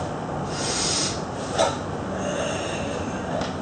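Sam Chien qi breathing by a kung fu practitioner: two long, audible breaths pushed through the nose and mouth, the second starting about a second after the first ends. A single short sharp click comes between them.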